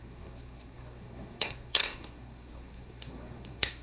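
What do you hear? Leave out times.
Plastic Lego bricks and plates being handled and snapped together: sharp clicks at irregular intervals, over a faint steady low hum.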